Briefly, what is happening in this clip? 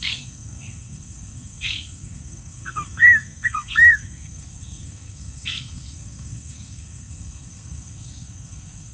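Babblers calling.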